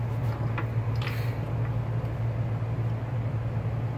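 Steady low background hum in a workshop, with a few faint clicks as small deer antler pieces and a utility knife are picked up from a wooden workbench.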